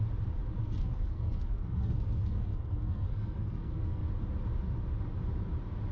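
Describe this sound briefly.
Steady low rumble of a car driving along the road: engine and tyre noise, with a few faint ticks.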